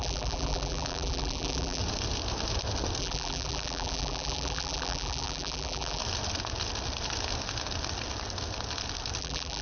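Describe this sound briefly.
Large brush-pile fire, lit with gasoline, crackling with a dense run of small pops over a steady hiss, with a low rumble underneath. It eases slightly as the flames die down.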